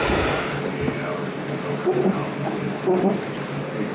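A person's short, noisy breath near the start, followed by a couple of faint murmurs about two and three seconds in.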